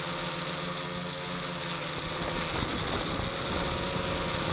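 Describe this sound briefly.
A quadcopter's electric motors and propellers buzzing, heard from a camera mounted on the craft itself: a steady pitched hum that shifts slightly in pitch as the motors adjust their speed.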